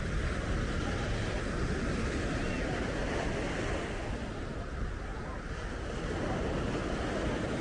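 Small sea waves breaking and washing up a sandy shore: a continuous surf wash that swells and eases as the waves come in.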